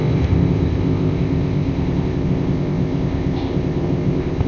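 Airbus A320-214's CFM56 jet engines at high power as the jet begins its takeoff roll, heard from inside the cabin: a steady deep rumble with a faint high whine.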